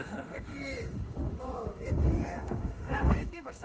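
Wind buffeting the microphone in uneven gusts, under voices talking.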